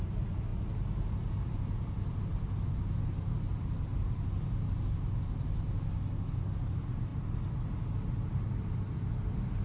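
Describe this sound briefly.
Steady engine drone and road noise heard from inside a truck's cab while it drives along a highway.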